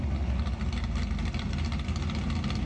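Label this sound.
car engine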